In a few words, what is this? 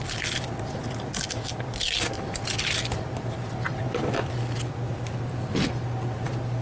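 masking tape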